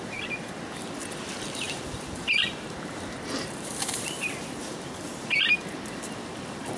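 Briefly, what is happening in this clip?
A mixed flock of small ground-feeding birds (red-eyed bulbuls, masked weavers, canaries and doves) fluttering and chirping over seed, against a steady low background noise.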